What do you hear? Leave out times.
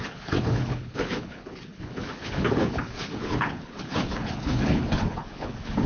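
Footsteps crunching and scuffing over loose rock and rubble on a mine tunnel floor, a dense, irregular run of crunches and stone scrapes.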